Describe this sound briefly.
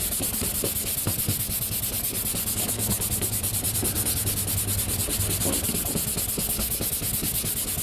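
Hand sanding block with 220-grit paper scraping back glaze filler over small dents on a car hood, in quick rhythmic back-and-forth strokes, block-sanding the filler flat so it stays only in the dents.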